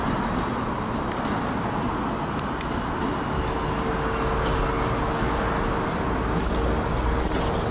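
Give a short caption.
Road traffic noise mixed with wind rumble on a bicycle-mounted action camera while riding along a city street.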